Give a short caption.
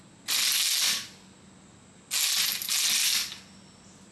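Socket ratchet wrench clicking in four fast bursts.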